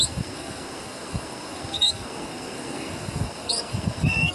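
Shepherd's whistle commands to a working sheepdog: four short, clean upward-sliding whistles, the last one longer and lower, starting flat and rising near the end. Low rumbles sit underneath.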